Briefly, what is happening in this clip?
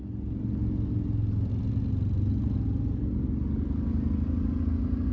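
ATV (quad bike) engine running steadily while the quad is ridden along a dirt track, heard from aboard.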